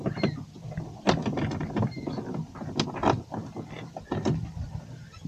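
Hands working a webbing hold-down strap over a boat battery: an irregular run of clicks, knocks and rustles, with a short scrape near the end.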